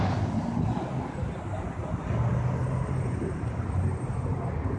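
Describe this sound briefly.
Kawasaki Vulcan S's 649 cc parallel-twin idling steadily through a modified exhaust whose muffler has been opened up, heard close to the exhaust tip.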